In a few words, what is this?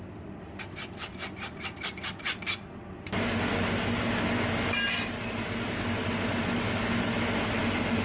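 range hood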